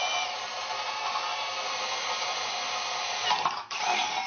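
Brushless 18V cordless drill/driver running at speed, a 4 mm metal bit cutting into thin steel tube: a steady motor whine with the bit grinding. Near the end it stops briefly, runs once more for a moment, then cuts off.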